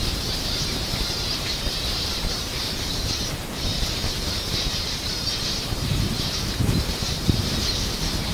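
A flock of finches twittering continuously as they gather to drink at a water trough, a dense high-pitched chatter with a brief lull about three and a half seconds in.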